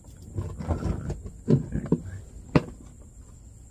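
Handling noises: a soft rustle, then a few light knocks and one sharp tap a little before the end.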